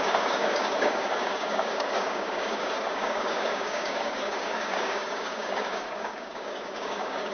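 Heavy rain falling: a steady hiss with scattered small ticks.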